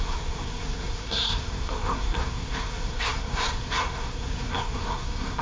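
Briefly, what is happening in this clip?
Liquid dripping and trickling as it is poured between a small glass cup and a plastic squeeze bottle.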